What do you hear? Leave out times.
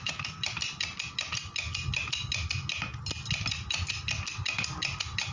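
Air-hydraulic bottle jack being pumped by hand with its lever, the pump mechanism clicking in a fast, even run of strokes.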